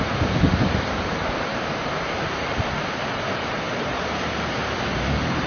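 Steady wash of surf breaking along a sandy beach, with gusts of wind buffeting the microphone about half a second in. A low engine hum comes in near the end.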